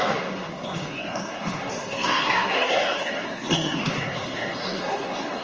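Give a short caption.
Basketball dribbling and bouncing on a hardwood gym floor during play, amid shouting players and spectators in an echoing gymnasium.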